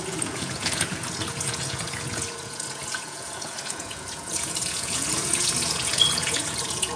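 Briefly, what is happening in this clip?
Kitchen tap running into a plastic bowl of diced potatoes and carrots in a stainless steel sink as the vegetables are rinsed by hand.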